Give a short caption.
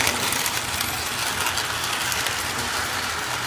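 HO scale Santa Fe model train running in reverse around its track: a steady rumble and whir of wheels and motor.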